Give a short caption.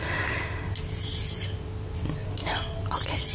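Soft whispering close to the microphone, broken into short phrases, with faint clicks between them.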